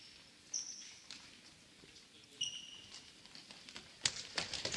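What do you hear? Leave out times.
Futsal ball being kicked and bouncing on a wooden gym floor, with a few short high squeaks of indoor shoes on the boards.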